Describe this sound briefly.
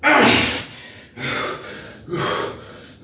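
A man's forceful breaths out, one with each repetition of a barbell upright row.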